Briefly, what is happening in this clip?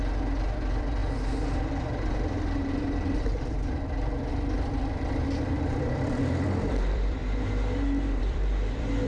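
Massey Ferguson MF50E backhoe's Perkins diesel engine running steadily as the machine drives along a dirt track, heard close up from the operator's seat.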